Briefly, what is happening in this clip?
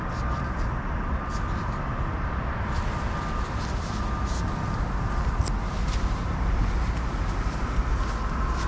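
Steady low outdoor rumble with a faint high hum, and light scattered footsteps on concrete.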